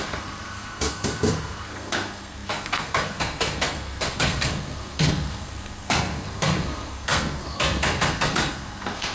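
Bristle brush dabbing oil paint onto a stretched canvas: irregular soft taps, several a second, as tree foliage is stippled on.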